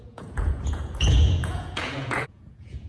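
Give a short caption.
Table tennis ball ticking on the table and bat: a few separate sharp clicks with short pings.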